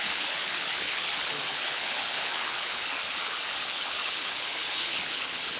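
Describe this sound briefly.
Steam locomotive No. 30541, a Southern Railway Q class 0-6-0, passing close alongside with a loud, steady hiss of steam.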